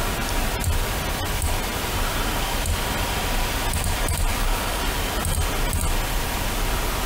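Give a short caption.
Computer mouse clicks, about ten of them, scattered singly and in quick pairs, faint over quiet room tone.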